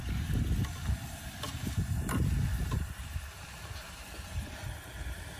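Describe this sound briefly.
Meat frying in oil in an aluminium pot on a propane jet burner: a low burner rumble with a faint sizzle.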